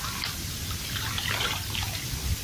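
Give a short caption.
Pond water splashing and dripping as clumps of water hyacinth are pulled out of a shallow net by hand, in two spells.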